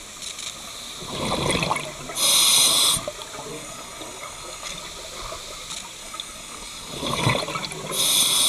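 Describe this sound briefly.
Scuba regulator breathing underwater.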